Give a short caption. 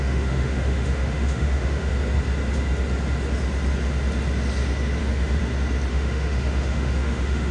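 Steady low rumble of a city bus in motion, heard from inside the cabin.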